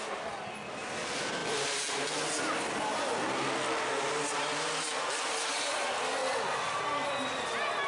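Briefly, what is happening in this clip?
Dirt bike engines revving during freestyle motocross jumps, mixed with crowd noise and voices.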